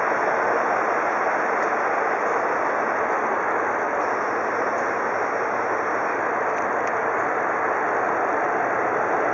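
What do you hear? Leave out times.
A train running.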